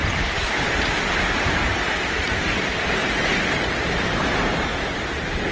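Small waves washing onto a sandy beach: a steady hiss of surf, with a low rumble of wind on the microphone.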